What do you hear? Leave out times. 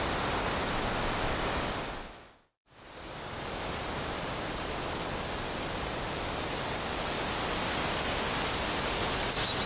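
Steady, even hiss with no distinct source.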